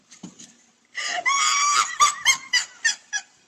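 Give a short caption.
A large dog growling and scuffling on a wooden deck in a tug-of-war.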